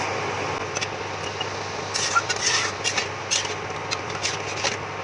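A spatula stirring thin curry gravy in a metal kadhai, with the liquid sloshing and scattered scrapes and taps against the pan that come more often from about two seconds in. The gravy is being stirred as it heats toward a boil.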